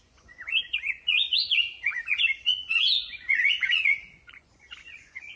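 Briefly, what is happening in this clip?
Black-crested bulbul singing.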